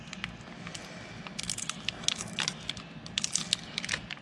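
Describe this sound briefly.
Packaging crinkling and tearing by hand as a tire plug kit is unwrapped and the plug strips pulled out, in two spells of crackling with a quieter stretch between.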